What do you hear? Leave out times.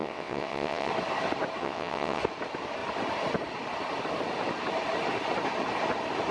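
Close rolling noise of two trains running side by side at speed: the rumble and wheel clatter of Rajdhani Express coaches passing an electric local train.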